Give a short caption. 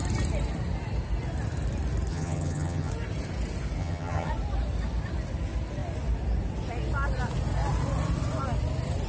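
Busy night street ambience: a steady low rumble of road traffic and motorbikes under the scattered chatter of a crowd walking among market stalls.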